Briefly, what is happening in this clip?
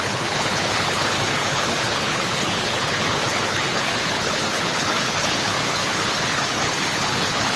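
Heavy rain pouring onto a flooded courtyard, drops spattering on standing water in a steady, even hiss.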